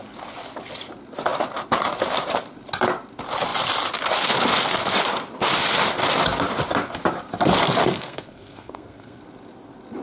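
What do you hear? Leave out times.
Paper instruction leaflet and cardboard box being handled: irregular crinkling and rustling in bursts, with a few sharper taps.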